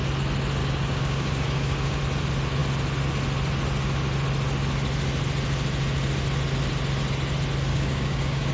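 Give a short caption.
Cabin noise of a Robinson R44 Raven helicopter in flight: its piston engine and rotors running with a steady low drone under a constant hiss, heard from inside the cockpit.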